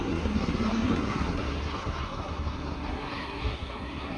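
A bus running close by: a steady engine rumble, with a low hum that fades out about one and a half seconds in.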